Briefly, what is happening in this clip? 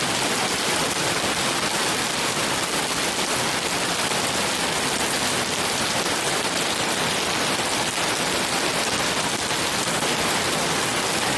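Steady rain pouring onto wet pavement, an even, dense patter of drops splashing on the hard surface.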